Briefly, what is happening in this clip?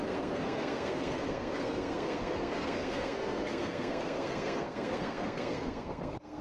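Electric local train running at speed, a loud steady rumble with the clickety-clack of wheels on rail joints.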